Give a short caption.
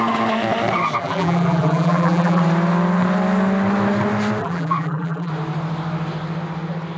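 Car engine accelerating hard from a launch, its pitch climbing and dropping several times as it shifts up through the gears.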